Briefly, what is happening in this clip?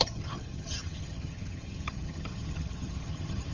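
A metal spatula stirring and scraping a thick masala in an aluminium kadai, with a light sizzle of frying and several sharp metal clicks against the pan.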